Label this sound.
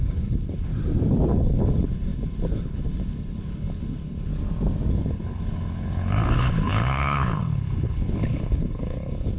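dirt bike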